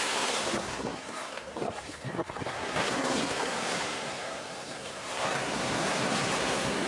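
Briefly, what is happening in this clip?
Small waves breaking and washing in over shallow water at the shore.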